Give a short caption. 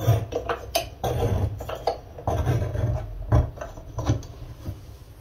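A metal sink drain strainer being pressed and turned by hand in its drain hole, giving irregular small scrapes, clicks and knocks.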